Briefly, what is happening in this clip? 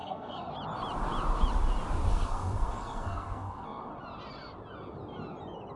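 Birds calling throughout over a steady outdoor background.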